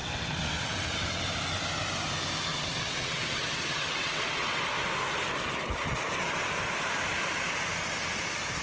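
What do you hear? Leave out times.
Doosan NHP1500WCU diesel air compressor with its 600 hp Cummins engine running at a steady speed: a loud rushing roar over a low engine hum.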